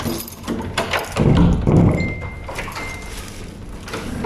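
A wooden door being unlocked and opened: keys and the lock rattling and clicking, with a few louder thuds of the door about one and a half seconds in. Two short high-pitched tones sound near the middle.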